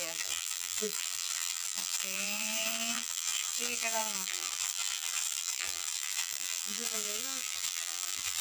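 Chopped tomatoes sizzling in a hot black wok as they are stir-fried, a metal spatula scraping and clicking against the pan.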